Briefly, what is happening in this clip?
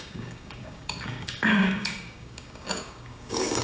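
Close-up eating sounds: biting into and chewing a soft dumpling and slurping from a glass bowl, with chopsticks clicking against the glass.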